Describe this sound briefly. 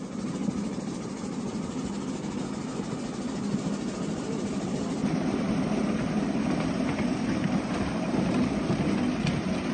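Miniature ride-on train running along its track: a steady rumble from the locomotive and the wheels.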